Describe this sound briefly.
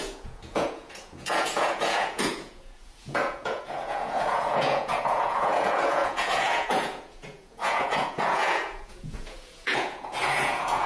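Knife blade scraping and cutting old caulk out of the joint between the bathtub and the tile wall, in quick irregular strokes.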